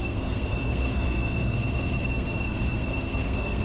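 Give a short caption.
Class 40 diesel locomotive idling, its English Electric engine giving a steady low rumble under the constant high turbocharger whistle that earns the class its 'Whistler' nickname.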